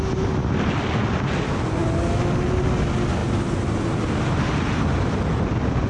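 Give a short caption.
Loud wind rush on the microphone over the faint note of a Yamaha R6 (RJ11) 600 cc inline-four motorcycle engine, its pitch sagging slightly as the bike rolls along at a steady speed.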